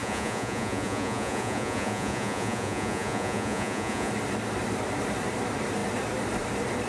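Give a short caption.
GDS-100 spring coiling machine running, its feed rollers driving wire through the coiling tooling to form a rolling door spring. It makes a loud, steady, unbroken mechanical noise at an even level, with faint steady hums.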